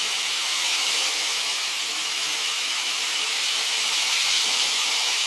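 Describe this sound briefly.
Model Shinkansen train running on a plastic elevated slab-track viaduct: a steady whirring hiss of its motor and wheels, with a faint wavering hum underneath.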